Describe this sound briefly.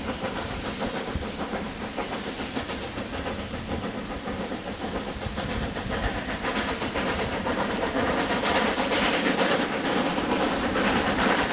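Mallet tank steam locomotive hauling a freight train, its exhaust chuffing in a steady rhythm with hissing steam. The sound grows steadily louder as the engine approaches.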